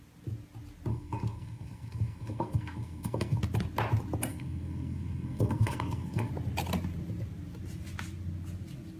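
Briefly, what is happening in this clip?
Cardboard box with a kitten inside being pulled along a wooden floor by a ribbon: faint scraping and rustling with irregular clicks and knocks.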